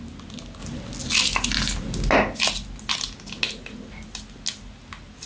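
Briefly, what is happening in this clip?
Slime squeezed out of a plastic piping bag.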